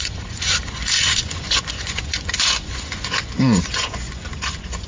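Crunching bites and chewing of a nacho-cheese Doritos Locos taco's hard shell, a run of short crackles over the first three seconds. About three and a half seconds in, a short falling hum from the eater.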